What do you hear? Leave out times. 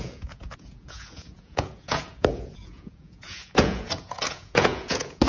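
A fast-cut run of food-preparation sounds: sharp knocks, taps and clinks of hands and utensils at the counter and on a wooden chopping board.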